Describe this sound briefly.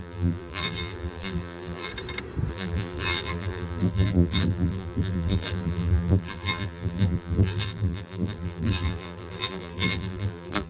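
A hand wrench clinking and scraping on the air compressor's coolant line fitting as it is worked tight. Irregular metal clicks come with thumps and rubbing from the gloved hand and arm working in a cramped space.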